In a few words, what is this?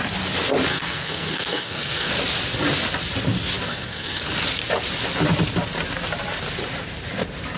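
cattle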